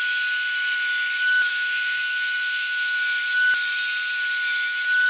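Bosch sliding mitre saw running with a steady high whine as it is brought down through a wooden board.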